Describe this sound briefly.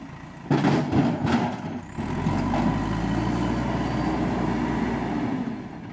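JCB backhoe loader's diesel engine revving up and dropping back again and again as it works the front bucket into a pile of rocks and drives off loaded.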